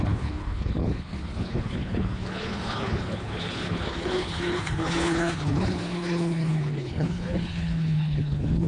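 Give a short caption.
Rally car engine running under load as the car laps the circuit.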